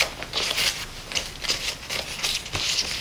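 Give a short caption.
Paper flashcards handled and swapped, faint short irregular rustles and scrapes of card rubbing on card.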